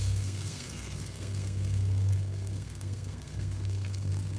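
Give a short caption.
Vegetable pancake batter sizzling as it fries in shallow hot oil in a nonstick frying pan.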